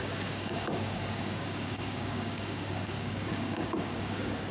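Nest Thermostat E's click sounds as its ring is turned through the menu: faint, evenly spaced ticks about half a second apart, and two pairs of louder clicks, about a second in and near the end.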